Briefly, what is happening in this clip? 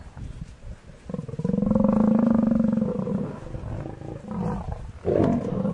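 Lions growling and snarling in short, sudden outbursts over a downed African buffalo cow.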